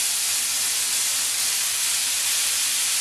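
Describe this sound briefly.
Minced meat sizzling steadily in a nonstick frying pan as it is stirred and broken up with a wooden utensil, with a few short clicks of the utensil against the pan.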